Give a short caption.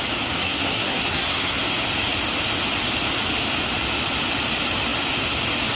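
Steady rushing of a small waterfall, stream water pouring over a ledge and splashing onto rocks below, even and unbroken throughout.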